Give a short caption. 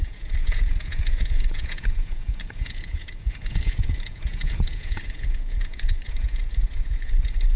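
Downhill mountain bike rolling fast down a dirt trail: a steady rumble of wind and tyres on dirt.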